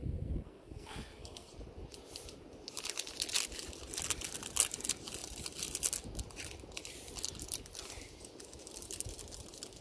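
Plastic snack wrapper crinkling and tearing as it is handled and opened by hand, a dense run of irregular crackles. A low rumble comes in the first half-second.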